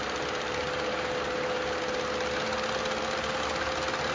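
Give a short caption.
Diesel engine of a wooden fishing boat running hard under load, its note wavering slightly in pitch a few times, over a steady hiss of wind and surf.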